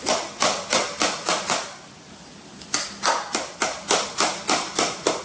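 Sharp, evenly spaced clicking, about three a second, that stops for about a second some one and a half seconds in and then starts again.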